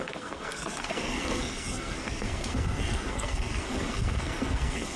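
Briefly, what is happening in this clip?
Mountain bike rolling over a rough dirt track: scattered knocks and rattles from the bike.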